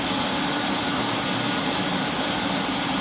a computer rack with a few computers, servers and routers operating in it. hypnotic ring of a grinding fan bearings, air flow fizz and flickering shower of data bleeps.
Poznan, Poland, 4 July 2014, 12:25